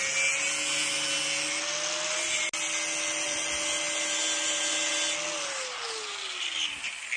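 Angle grinder with a cutting disc grinding the head off a steel rivet, running at a steady pitch over a grinding hiss. Near five and a half seconds in it is switched off, and its whine falls as the disc spins down.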